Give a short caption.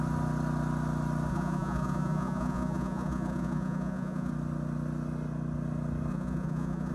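Zero-turn mower's 25 hp Briggs & Stratton Professional Series V-twin being started.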